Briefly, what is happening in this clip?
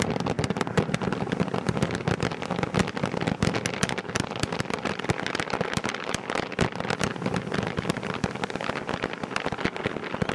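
Large fireworks display: a dense, continuous barrage of shell bursts and crackling, with no let-up.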